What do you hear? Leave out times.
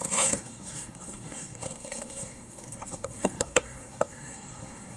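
Cardboard shipping box being opened by hand: flaps pulled back and rustled.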